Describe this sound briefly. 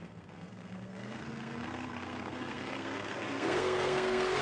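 Car engine accelerating through the gears: its pitch climbs, drops back and climbs again, getting steadily louder.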